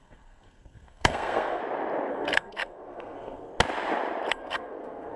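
Three loud hunting-gun shots: the first about a second in, the next about two and a half seconds later, the third about a second and a half after that. A few weaker cracks and a steady loud rushing noise fill the gaps between them.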